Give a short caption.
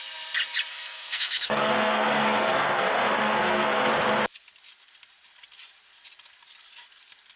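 A cordless drill drives screws into a wooden box-fan frame: first a steady motor whine with a few clicks.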